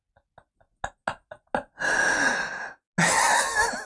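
A man laughing breathily without words: a few short catches of breath about a second in, then two long breathy exhales.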